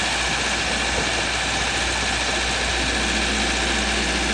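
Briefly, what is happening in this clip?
A soft-serve ice cream truck's onboard generator running steadily with a deep, even hum.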